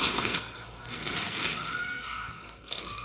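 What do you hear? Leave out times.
Plastic wrapping around a steam iron rustling and crinkling as it is handled.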